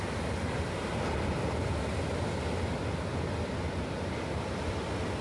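Small waves breaking and washing up a flat sandy beach: a steady rush of surf, swelling a little about one and a half seconds in, over a low rumble of wind on the microphone.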